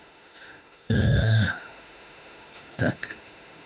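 A man's drawn-out hesitant 'eee' about a second in, then a few faint computer clicks near three seconds as a file is searched for on the computer.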